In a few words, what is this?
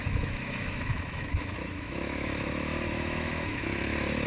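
dirt bike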